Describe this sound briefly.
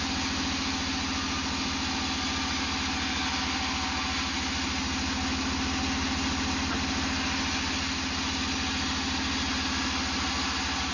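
Large sawmill band saw running steadily with a constant hum while a small teak plank is ripped lengthwise through the blade, the cutting adding a continuous hiss over the machine's drone.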